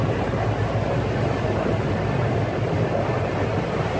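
Crew boat's engines running with a steady low drone, mixed with the rush of wind and sea.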